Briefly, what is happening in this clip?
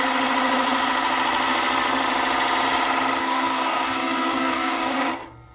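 Wood lathe spinning a dry cedar block while a hand-held turning tool cuts into it, over the lathe's steady low hum. The cutting comes in bursts: two short cuts.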